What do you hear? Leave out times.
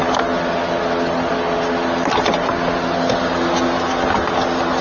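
Hard plastic dashboard trim panels being handled and pressed back into place: scattered clicks and knocks.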